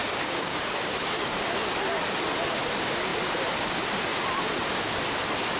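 Small waterfall splashing down a rock face: a steady rush of falling water.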